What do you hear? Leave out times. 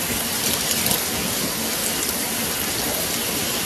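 Heavy rain pouring steadily in a thunderstorm, with low rolls of thunder swelling up several times.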